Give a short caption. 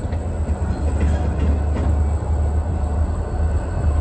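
Two EMD SD40-2 diesel locomotives, each with a 16-cylinder 645 two-stroke engine, working under power as they pass close by: a deep, steady engine rumble with a few sharp clicks.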